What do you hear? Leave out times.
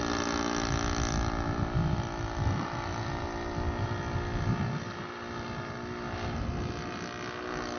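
Saito 62 single-cylinder four-stroke glow engine of a radio-control model aircraft running in flight.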